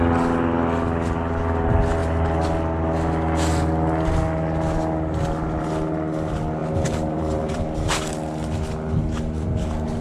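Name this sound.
engine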